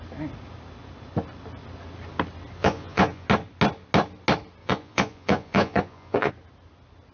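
Claw hammer driving a nail into a treated pine board: a few light setting taps, then about a dozen sharp, even blows at roughly three a second that stop near the end.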